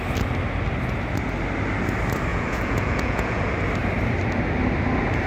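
Steady outdoor background rumble with no speech, broken by a few light clicks, the sharpest about half a second in.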